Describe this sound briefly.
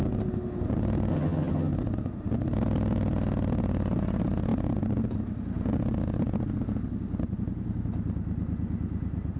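Triumph Scrambler 1200 XC's 1200 cc parallel-twin engine heard while riding in city traffic. It pulls up in pitch several times as the bike accelerates, with brief dips in between as the rider shifts gear, and spells of steadier running.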